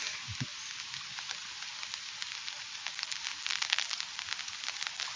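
Steady rain hiss with a dense patter of small drop ticks, busiest about three and a half seconds in, plus a couple of soft low thumps about half a second in.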